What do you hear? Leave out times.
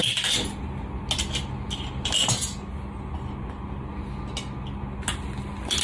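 Stiletto heels on a tile floor stepping on and crushing small toy cars: a run of sharp, irregular clicks and cracks with short pauses between them.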